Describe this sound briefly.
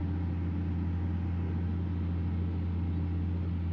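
Case IH Steiger 500 tractor's diesel engine running at a steady working speed while pulling a field cultivator, heard from inside the cab as a steady low drone.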